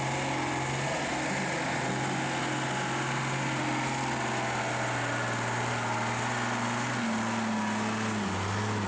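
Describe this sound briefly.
Unimog off-road trucks' diesel engines running under load at crawling speed.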